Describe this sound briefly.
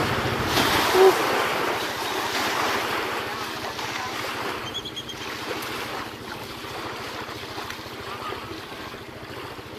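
Waves washing in the shallows of a tidal river, with wind rushing on the microphone.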